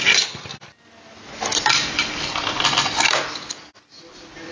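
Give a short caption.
Fingerboard tricks on a Blackriver fingerboard bench: sharp clacks of the board popping and landing, with the small wheels rolling along the bench in between.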